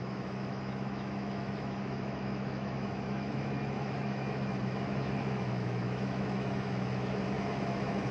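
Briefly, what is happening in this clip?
JCB backhoe loader's diesel engine working under load as its front bucket pushes earth and rock, growing louder as it comes closer.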